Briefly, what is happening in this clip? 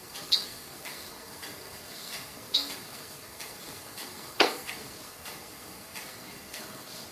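Stylus ticking and tapping on the plastic surface of an XV-T33F pen tablet.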